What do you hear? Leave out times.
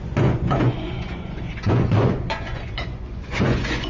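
Metal parts and tools clanking against a gearbox's alloy casing during assembly.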